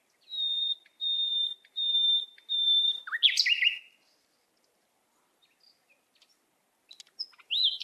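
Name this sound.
songbird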